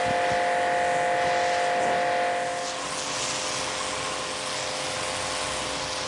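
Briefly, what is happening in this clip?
Small electric pressure washer running under load, a steady motor whine over the hiss of the high-pressure jet spraying onto concrete.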